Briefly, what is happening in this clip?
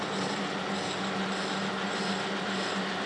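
Kearney & Trecker horizontal milling machine running steadily, its arbor-mounted cutter milling a spline in a long shaft, with a steady hum and a high whine.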